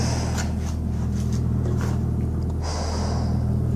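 Two short, hissy breaths close to the microphone, one at the start and one about three seconds in, over a steady low electrical hum.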